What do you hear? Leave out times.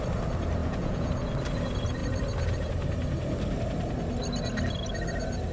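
A steady low rumble, with faint ticks and high tones scattered above it.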